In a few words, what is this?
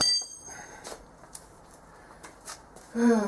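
hammer on metal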